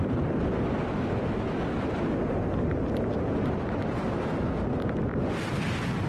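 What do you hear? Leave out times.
Wind rushing and buffeting over the microphone of a tandem skydiver's camera, a steady rushing roar with brief hissier gusts a few times.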